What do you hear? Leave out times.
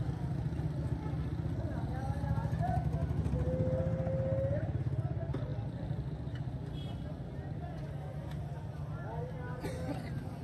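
Busy market-street traffic: a steady rumble of engines and people's voices, with vehicle horns honking.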